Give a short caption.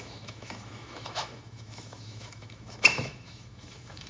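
Webbing straps being threaded and pulled through the slots of a rigid MOLLE panel: faint scattered rustles and ticks of handling.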